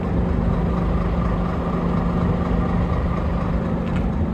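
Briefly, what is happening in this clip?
Heavy diesel truck engine idling.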